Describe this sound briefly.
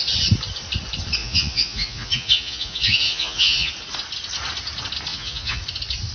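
Swiftlets chirping and twittering in a dense, unbroken high chatter, with occasional low thumps.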